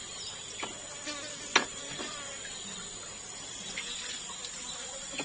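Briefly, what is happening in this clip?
Insects droning steadily in a single high-pitched tone, with a few faint sharp clicks.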